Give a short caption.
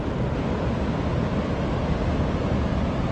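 Fast mountain river rushing in a steady, loud roar of white water.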